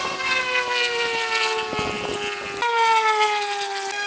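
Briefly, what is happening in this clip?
Propeller airplane engines passing overhead, played back sped up, giving a high whine of many tones that slides slowly down in pitch.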